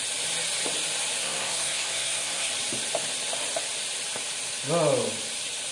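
Fish frying in hot oil in a wok: a steady sizzle, with a few small clicks in the first few seconds.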